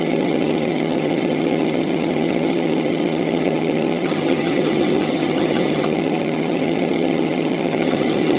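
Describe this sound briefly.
LGB garden-railway model steam locomotive's small electric motor and gearing running steadily with a fine mechanical buzz.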